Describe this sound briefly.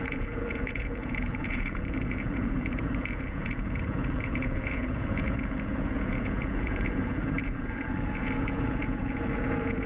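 Electric scooter riding on asphalt: a steady rumble of tyres and wind on the microphone.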